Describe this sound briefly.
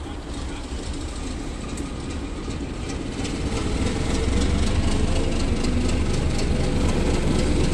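Class 08 diesel shunter's English Electric six-cylinder engine running, growing louder as the locomotive comes close past and fading as its coaches roll by.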